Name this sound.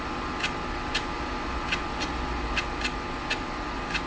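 floppy drive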